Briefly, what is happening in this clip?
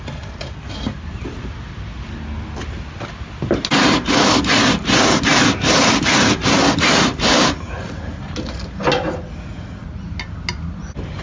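Rhythmic scraping.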